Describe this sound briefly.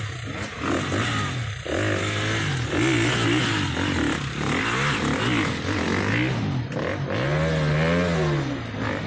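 Dirt bike engine being revved over and over, its pitch swinging up and down as the bike is worked up a muddy bank.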